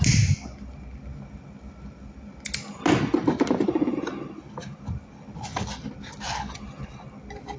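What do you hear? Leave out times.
Handling noises of small white PVC-sheet plastic parts on a cutting mat.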